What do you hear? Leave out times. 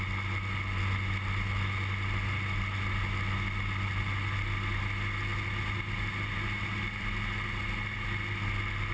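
Engine and propeller of a weight-shift microlight trike in cruise flight, a loud steady drone that holds the same pitch throughout.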